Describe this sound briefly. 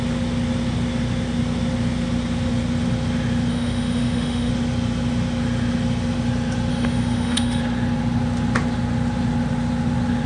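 Kitten purring steadily, a low continuous rumble under a steady hum.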